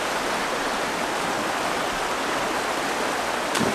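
Rain-swollen creek rushing through whitewater rapids over rocks, a steady loud rush of water, with one short thump near the end.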